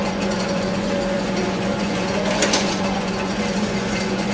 Saint-Sulpice-sur-Risle, France - Manufacture Bohin
Son d'une machine à la manufacture Bohin, Zoom H6, micros Neumann
5 March 2014